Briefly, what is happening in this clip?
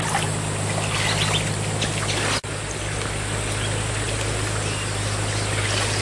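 Water trickling and splashing steadily, with a few louder splashes, over a steady low hum.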